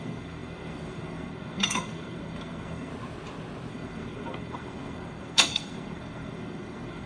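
Two sharp metallic clinks, about four seconds apart with the second louder, as hardware is handled against the round metal end cap of a hydro-excavator's final filter, over a steady low hum.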